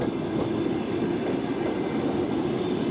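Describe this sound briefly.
Passenger coaches of an arriving train rolling past a station platform: steady rumble of steel wheels on the rails, with a clickety-clack of wheels over the rail joints.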